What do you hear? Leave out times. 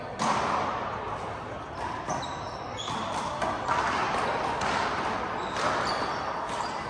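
Handball hits in a doubles rally: the small rubber ball slapped by hand and smacking off the front wall and floor, a series of sharp cracks.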